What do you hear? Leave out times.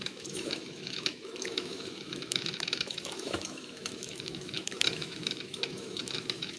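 Electric drip coffee maker brewing.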